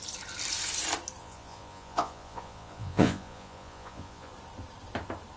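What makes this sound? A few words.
pouring water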